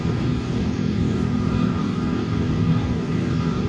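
Steady cabin noise inside an Airbus A380 climbing shortly after takeoff: a deep rumble from its four turbofan engines and the airflow, with a faint steady whine above it.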